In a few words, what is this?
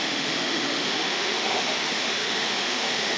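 ambient noise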